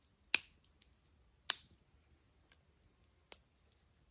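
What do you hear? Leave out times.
Small wood fire of sticks crackling: four sharp pops at uneven gaps.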